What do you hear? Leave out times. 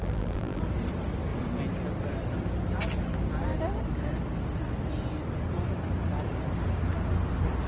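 Steady low engine rumble of a tour vehicle moving slowly along a street, with traffic noise.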